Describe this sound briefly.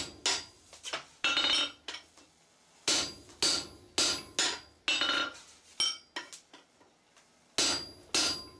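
Hand hammer forging steel on an anvil.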